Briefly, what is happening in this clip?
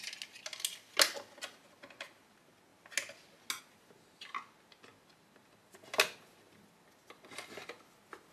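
Scattered light clicks and taps of plastic parts being handled as a replacement blower fan is fitted into an ultrasonic humidifier's housing.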